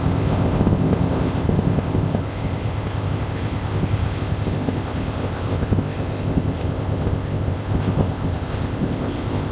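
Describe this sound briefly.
Motorcycle engine running steadily at low road speed, heard from the bike itself, with wind buffeting the microphone.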